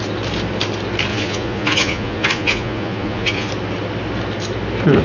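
Hard, irregular clicks and clinks of a bowl of seasoned a'ama (black rock crab) pieces being mixed, shell knocking on shell and on the bowl, with a louder knock near the end.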